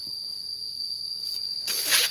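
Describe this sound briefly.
Insects trill steadily in one unbroken high tone. Scattered small clicks and taps come from hands handling a small object.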